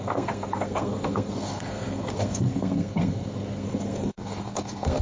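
Kitten scrabbling and pushing among stacked papers and a cardboard box: faint, irregular scratching and rustling with scattered light clicks.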